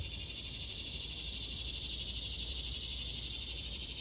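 Steady insect chorus: a dense, high, finely pulsing buzz that swells slightly in the middle and eases toward the end.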